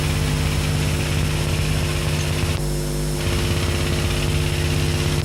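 Steady electrical hum and hiss of an old home-movie soundtrack. Two sharp clicks, about two and a half and five seconds in, are each followed by a brief dip in the hiss.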